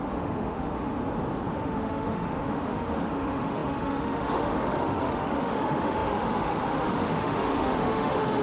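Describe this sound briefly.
A Bombardier T1 subway train pulls into the station and brakes to a stop.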